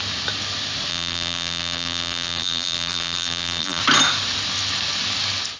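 Capsicum, onion and garlic sizzling in oil in a pan as they sauté, with a spoon knocking and scraping against the pan as they are stirred, loudest about two and a half to four seconds in. The sizzling cuts off about five and a half seconds in.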